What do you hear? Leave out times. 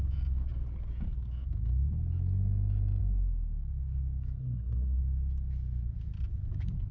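Jeep Wrangler JK's engine running at low speed as it crawls along a rough trail, heard from inside the cab.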